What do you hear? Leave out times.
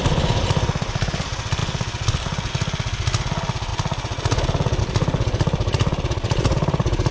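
Briggs & Stratton 6.5 hp Intek OHV single-cylinder engine running under load as the mini bike rides along.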